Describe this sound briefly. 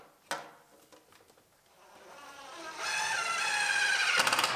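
Cordless impact driver driving screws through a vinyl window's nailing flange into the wall framing.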